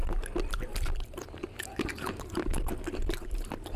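Close-miked wet, squishy clicking and crackling as a slate bar is dipped and dragged through thick creamy white paste in a bowl and fingers stir it, a dense run of small irregular clicks over a low rumble.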